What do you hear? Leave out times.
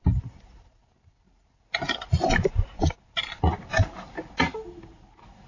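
Computer mouse being clicked and handled on the desk.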